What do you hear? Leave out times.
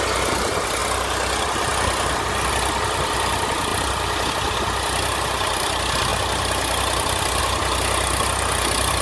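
Sonalika Sikandar tractor's diesel engine running steadily while it pulls a rotavator through a flooded paddy field.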